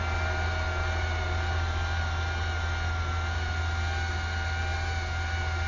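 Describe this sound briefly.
Coaxial copter's electric motors and counter-rotating propellers running in steady forward flight: a steady whine whose pitch wavers slightly, over a low hum.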